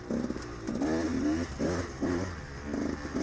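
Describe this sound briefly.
2013 KTM 200XC-W 200cc two-stroke single-cylinder dirt bike engine revving up and down over and over as the rider blips and rolls the throttle.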